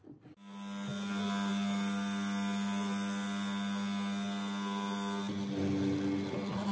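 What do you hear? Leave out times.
Light knocks and clicks of pine pieces and marking tools handled on a workbench.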